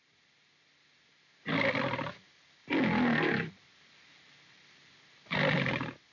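Lion roaring three times, each roar under a second long: the first two close together, the third about two seconds later. A faint steady hiss runs underneath.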